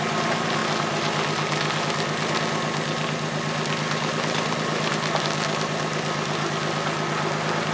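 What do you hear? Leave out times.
Tow tug's engine running steadily as the vehicle moves over gravel.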